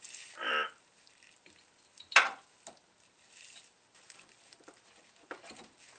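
Scattered light clicks and knocks of a steel sway bar bracket and its rubber bushing being worked into place against the car's frame while the bolt holes are lined up, with one sharper knock about two seconds in.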